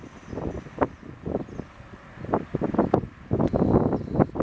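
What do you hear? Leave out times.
Wind buffeting the microphone in uneven gusts, rising and falling throughout.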